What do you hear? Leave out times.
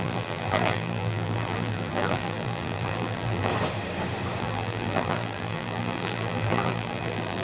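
Single-car diesel local train heard from inside the cab end while running along single track: a steady drone from the engine and wheels.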